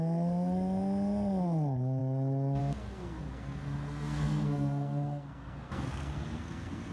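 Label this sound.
car exhaust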